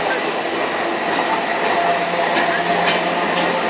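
Suburban EMU electric train creeping slowly alongside the platform: a steady running noise with faint motor tones, and a low hum that comes in about two seconds in.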